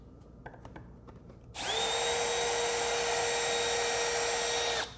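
Cordless drill spinning up about two seconds in and running steadily for about three seconds, backing a torque-head screw out of a cured urethane foam form, then stopping abruptly.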